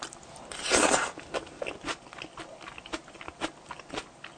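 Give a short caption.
Close-miked wet chewing of mouthfuls of cream pasta.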